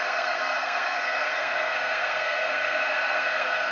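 Craft heat gun blowing steadily, a constant whirring hiss with a faint whine. It is heating Tsukineko Amplify puff medium so that it bubbles up into raised texture.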